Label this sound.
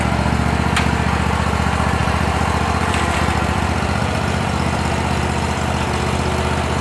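lawn mower engine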